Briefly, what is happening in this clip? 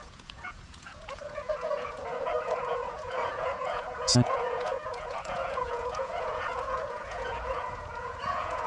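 A pack of beagles baying while running a rabbit.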